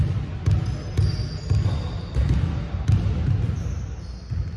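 Basketball dribbled on a hardwood gym floor, bouncing about twice a second, with sneakers squeaking on the court now and then.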